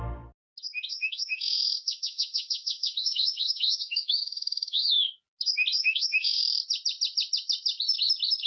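A small finch singing two near-identical phrases of rapid, high trilled notes, each about four and a half seconds long and ending in a falling glide, with a short break between them. The tail of a chime fades out in the first half-second.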